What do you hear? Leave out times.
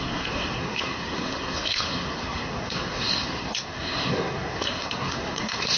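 A person eating rice and grilled quail by hand close to the microphone: chewing with many short sharp clicks and smacks, and a few louder crunchy bites.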